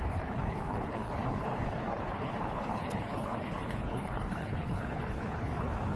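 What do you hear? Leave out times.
Steady road noise of a car driving at speed on a highway, with tyre and engine noise and surrounding traffic.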